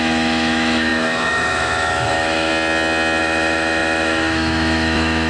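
Tormach CNC mill running, with a steady whine of many tones as its end mill cuts a metal block.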